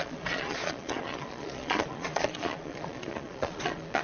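A utensil stirring wet oat batter in a plastic mixing bowl, with irregular scrapes and knocks against the bowl's sides.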